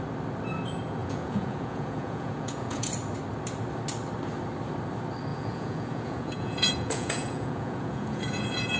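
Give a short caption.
Metal lathe running steadily.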